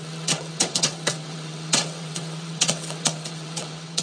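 Irregular light taps and clicks of a paintbrush dabbing acrylic paint onto a stretched canvas, several a second, over a faint steady low hum.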